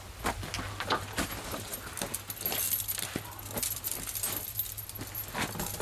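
Irregular clicks and knocks with light metallic jingling, busiest about halfway through.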